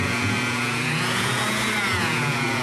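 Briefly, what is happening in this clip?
Dremel rotary tool running with a felt polishing wheel on a Zippo lighter's metal case, a steady motor whine whose pitch sags and recovers a few times as the wheel is pressed onto the case, over a steady low hum.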